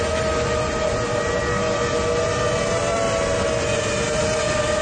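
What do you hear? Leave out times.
ZMR 250 quadcopter flying overhead, its motors and propellers giving a steady whine of a few close pitches that waver slightly.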